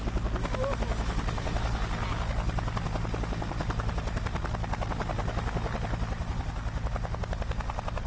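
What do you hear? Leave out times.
Multirotor drone's propellers buzzing steadily as it hovers overhead with a box slung beneath it on a rope, with a thin high whine over the buzz.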